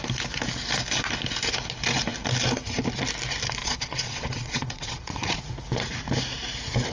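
Paper envelope being handled and opened by hand: rustling and crinkling paper with many short crackles, the loudest about two and a half seconds in.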